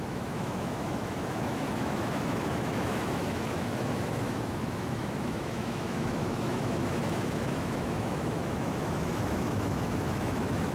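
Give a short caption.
Ocean surf washing in over rocks and sand.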